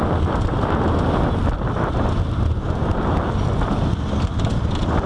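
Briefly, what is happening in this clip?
Steady wind buffeting the microphone of a rider's sunglasses camera on a moving roller coaster, over the low rumble of the Slinky Dog Dash train running on its steel track.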